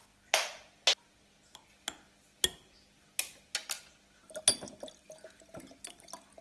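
Liu Shen florida water trickling and dripping from a small narrow-necked glass bottle into a glass jar, with sharp clicks and taps of glass. Small plinks cluster in the last few seconds.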